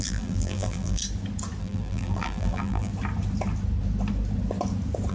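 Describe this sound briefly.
Shiba Inu eating dry kibble from a bowl: irregular crunches and clicks of chewing.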